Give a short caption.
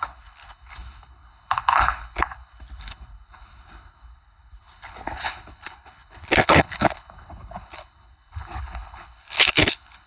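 Plastic door-sill trim being handled and pressed by hand: scattered knocks and clicks of hard plastic.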